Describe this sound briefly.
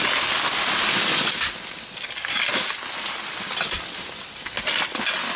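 Repeated irregular strikes of a long-handled digging tool chopping into soil and roots, with scraping and rustling of earth and dry leaves between the blows.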